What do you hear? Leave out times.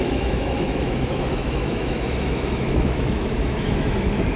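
Delhi Metro train at the platform.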